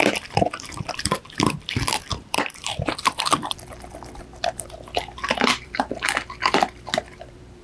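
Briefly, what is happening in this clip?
Labrador retriever crunching and chewing a dried shark-cartilage treat close to the microphone: a long run of sharp, irregular crunches with brief pauses between bites.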